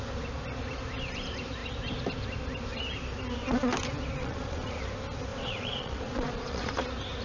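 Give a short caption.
A swarm of honeybees buzzing steadily around the open hive boxes and frames. A few sharp knocks cut through it.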